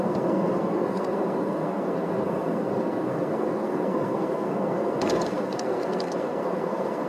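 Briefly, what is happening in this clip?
Steady road and engine noise of a car driving, with a faint steady hum.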